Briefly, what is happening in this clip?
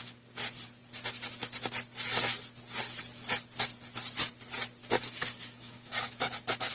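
Ballpoint pen scratching on paper while drawing, in many short, irregular strokes.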